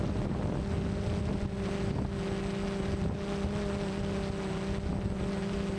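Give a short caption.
A multirotor drone's electric motors and propellers humming steadily over a rush of air.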